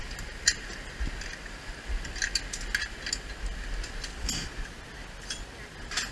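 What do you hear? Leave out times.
Metal carabiners and zipline harness hardware clinking and jangling in scattered, irregular clicks.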